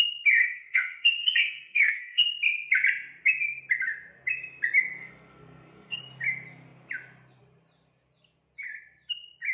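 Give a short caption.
Yellow-vented bulbul singing.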